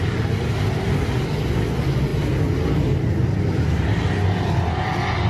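A field of IMCA Modified dirt-track race cars with their V8 engines running loud and steady as they lap the dirt oval. The engine note swells for a moment about four and a half seconds in as cars come nearer.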